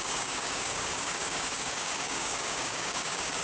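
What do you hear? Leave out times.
A small wild stream rushing steadily, an even wash of running water.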